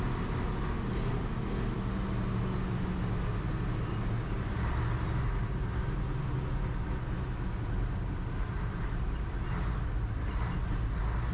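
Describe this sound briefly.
A vehicle engine and road noise while driving, steady, with a few short knocks and rattles.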